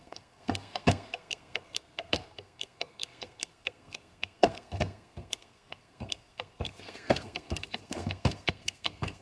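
Hand crimping tool being worked on a battery cable lug: a quick, irregular run of small metal clicks and ticks as the handles are squeezed and the jaws close on the lug.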